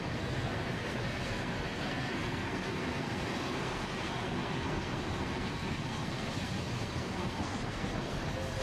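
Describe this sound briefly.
Steady rumble of a railway carriage running on the rails, heard from inside the compartment.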